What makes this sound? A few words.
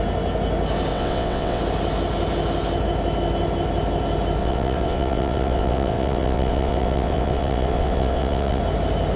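diesel locomotive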